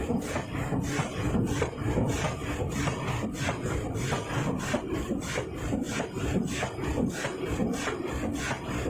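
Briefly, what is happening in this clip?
A 2000 kg pneumatic forging hammer running, its ram striking and upsetting a red-hot steel ring blank in a steady, fast rhythm of repeated rasping strokes.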